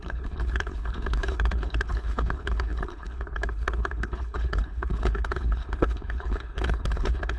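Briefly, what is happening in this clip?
Mountain bike descending a rocky trail, heard through a handlebar-mounted action camera: a heavy rumble of wind and vibration on the microphone with a constant clatter of tyres, chain and frame over stones.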